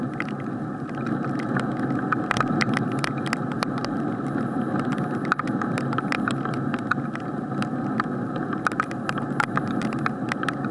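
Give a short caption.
Rain heard from inside a sealed waterproof action-camera housing: a steady muffled rush with many sharp ticks of raindrops striking the case.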